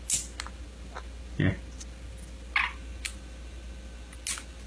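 Monk parakeet's beak pecking at rice on a wooden tabletop and fingers: about eight sharp clicks and taps, spaced irregularly, the loudest near the start.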